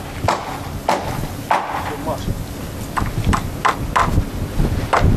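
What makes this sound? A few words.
knocking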